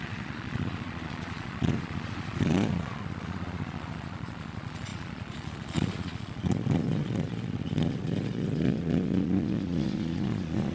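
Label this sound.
UTV engine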